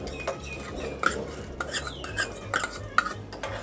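Metal spoon stirring a watery grain mixture in a metal pot, clinking and scraping against the pot's sides in irregular taps, with one short squeak about halfway through.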